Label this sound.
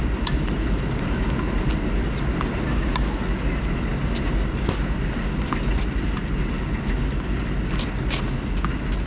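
tennis ball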